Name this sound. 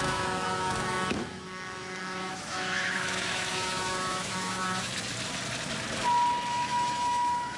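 drift trike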